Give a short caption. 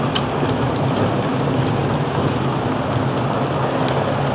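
HO-scale model trains, led by EMD F-unit locomotives, running on the layout: a steady rolling hiss of wheels on rail over a low motor hum, with scattered light clicks as the wheels cross rail joints and track switches.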